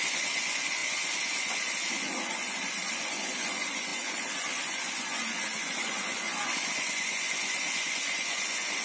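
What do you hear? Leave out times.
Large 24-inch band saw running and ripping a timber plank lengthwise. A steady, loud, high whine over an even hiss of the blade in the wood, with no pauses.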